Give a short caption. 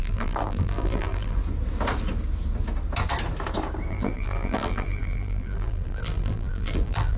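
Low steady rumble of a vehicle engine running.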